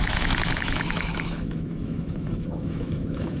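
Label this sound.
fishing reel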